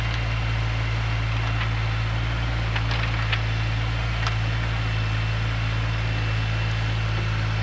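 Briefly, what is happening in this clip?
John Deere 35 compact excavator's diesel engine running steadily while the machine digs a trench.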